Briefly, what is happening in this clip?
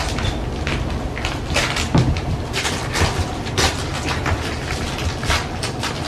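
Two French Bulldog puppies playing and tussling over plush toys on a fleece blanket: scattered scuffling, rustling and small knocks.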